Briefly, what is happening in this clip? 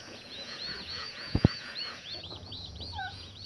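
Birds chirping rapidly and continuously.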